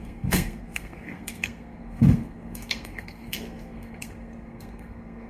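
Handling noises: two dull knocks, about half a second in and about two seconds in, among scattered light clicks and taps, over a faint steady hum.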